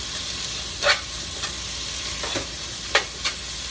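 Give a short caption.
Chopped onions frying in butter in a pot: a steady sizzle.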